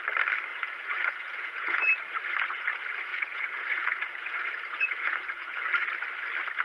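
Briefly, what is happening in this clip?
Kayak paddle strokes splashing as the blades dip and pull through the water, over a steady rush of water along the racing kayak's hull. The sound is thin, with no deep or high end.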